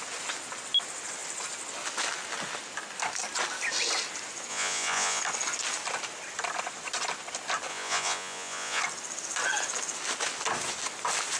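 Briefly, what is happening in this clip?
Car-side awning being set up by hand: the rolled fabric rustles and flaps as it is pulled out and raised, while its metal poles and fittings click and clack irregularly, with a few sharp knocks.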